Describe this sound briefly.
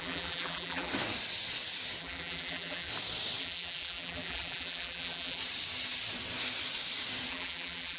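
Narrow-gauge steam locomotive Mh.6 moving slowly with steam hissing from its open cylinder drain cocks, a loud steady hiss.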